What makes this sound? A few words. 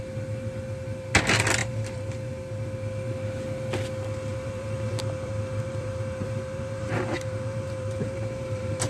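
model train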